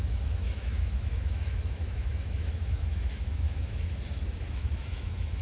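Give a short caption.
Freight cars of a long manifest train rolling past on the rails: a loud, steady low rumble.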